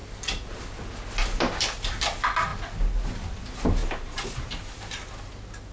Sound effects > Objects / House appliances
People interaction noise - 7
A series of me recording multiple takes in a medium sized bedroom to fake a crowd. Clapping/talking and more atypical applause types and noises, at different positions in the room. Here interacting with different objects and stuff. Recorded with a Rode NT5 XY pair (next to the wall) and a Tascam FR-AV2. Kind of cringe by itself and unprocessed. But with multiple takes mixed it can fake a crowd. You will find most of the takes in the pack.
FR-AV2, indoor, Interaction-noise, noise, noises, NT5, objects, person, presence, Rode, room, solo-crowd, stuff, Tascam, XY